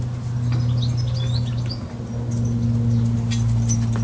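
Garden birds chirping, short repeated high calls clustered in the first second or so, over a steady low hum. A few faint ticks follow in the later part.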